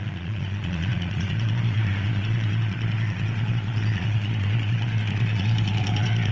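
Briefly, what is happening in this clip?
Diesel-electric locomotive of the GEU-40 class hauling a loaded coal train, heard approaching from a distance.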